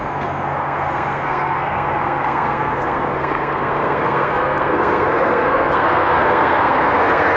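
Steady rushing vehicle noise, growing slowly louder.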